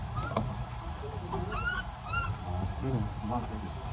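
A sharp snap about half a second in, then a few short, high animal calls that rise and fall in pitch around the middle.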